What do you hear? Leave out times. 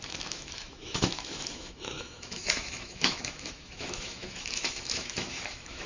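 Sheets of printed paper being handled and swapped: faint crinkling and rustling.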